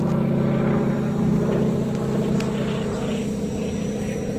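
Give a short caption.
Multirotor parcel-delivery drone taking off and climbing.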